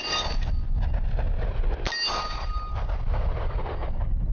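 Two revolver shots about two seconds apart from a Taurus 605 fired double action, a .38 Special +P round and then a standard .38 Special. Each shot is followed by the ringing of a struck AR-500 steel plate.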